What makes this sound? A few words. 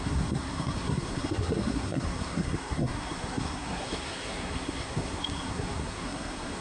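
wind noise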